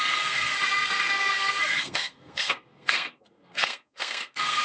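Electric drill running as screws are driven into a wooden frame: a steady motor whine for about two seconds, then a few short pulses with silent gaps between them, then steady again near the end.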